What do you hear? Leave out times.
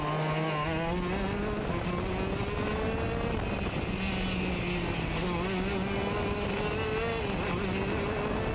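Racing kart engine heard from on board at speed. Its revs climb steadily down the straights and drop sharply for the corners several times.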